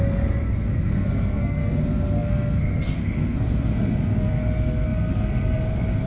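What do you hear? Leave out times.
Regional passenger train running along the line, heard from the driver's cab.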